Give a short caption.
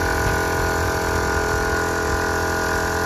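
Small air compressor running steadily, with a spray gun's air hissing at times.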